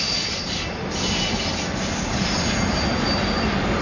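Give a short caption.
A long rake of BCACBM covered auto-carrier freight wagons rolling past at speed. The wheels on the rails make a continuous loud rumble and clatter, with intermittent high-pitched wheel squeals over it.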